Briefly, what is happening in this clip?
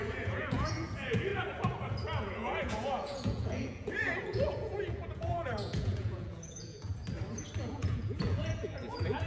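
Basketballs bouncing repeatedly on a hardwood gym floor, with players' voices and short sneaker squeaks, all echoing in a large gym hall.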